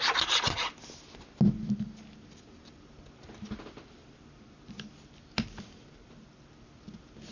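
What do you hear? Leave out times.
Paper and cardstock being handled and rubbed as a layer is pressed down onto a card.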